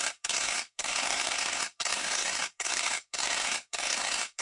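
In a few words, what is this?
camera shutter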